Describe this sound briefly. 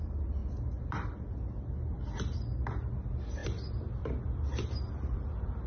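Large tailor's shears cutting through suit cloth.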